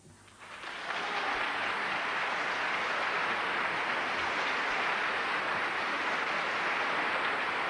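Large audience breaking into applause about half a second in, after the last notes of the orchestra and choir have died away; the clapping rises quickly, then holds steady and dense.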